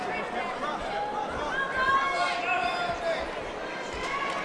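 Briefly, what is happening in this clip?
Several voices shouting over grappling in an MMA cage.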